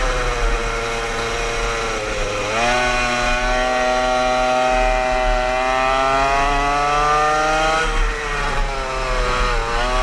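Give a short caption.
Yamaha KT100 single-cylinder two-stroke kart engine running hard through a lap, its high, buzzing pitch climbing steadily along the straights and dropping sharply as the kart slows for the corners, several times over.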